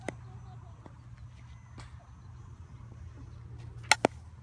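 A bat hitting a pitched softball just after four seconds in: a sharp crack followed a moment later by a second quick click, over a steady low background rumble.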